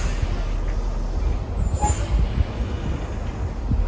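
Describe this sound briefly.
Semi-truck moving a trailer at low speed, its diesel engine running steadily underneath.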